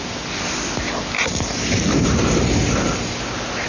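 A few sharp strikes, then propellant powder from a cut-open cartridge flaring up with a quick whoosh that swells and dies away over about a second and a half.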